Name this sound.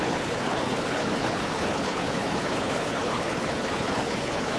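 waterfall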